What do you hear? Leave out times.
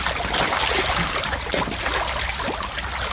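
A crowd of fish thrashing and splashing at the water surface in a feeding frenzy: continuous churning and splatter that swells and eases.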